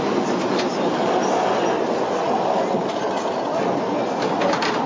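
Tram running along its rails, a steady rumble of wheels and rattling car body heard from inside the car.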